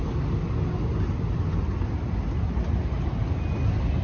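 Heavy diesel machinery running steadily: the engines of a dump truck and an excavator working beside a trench, a low, even noise with no breaks.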